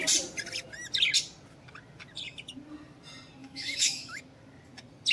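Pet budgerigars chirping and squawking in short, sharp, high calls, about four of them loud, with quieter chirps between.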